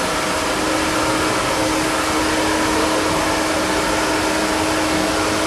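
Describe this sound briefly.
Prife iTeraCare terahertz health blower, a handheld hair-dryer-like device, running steadily: a rush of blown air with a steady hum from its fan motor.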